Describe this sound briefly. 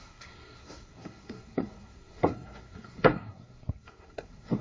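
A kitchen cupboard door being opened, with a string of knocks and clunks as it swings and things inside are handled.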